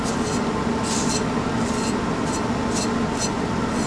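Soft, short scrapes, about two a second, as baking powder is scraped off a plate into a glass bowl of flour, over a steady low hum.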